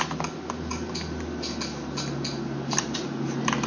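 Light, irregular clicking of a computer keyboard and mouse, a string of faint clicks over a low hum.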